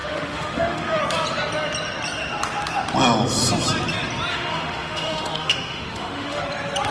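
Basketball dribbling on a hardwood gym court during a game, with the voices of players and spectators echoing in a large gym. A louder voice calls out about three seconds in.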